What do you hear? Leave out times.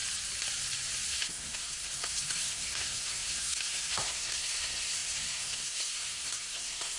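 Sliced onions frying in a pan with freshly poured oil: a steady sizzle full of small crackles, with a few sharper pops.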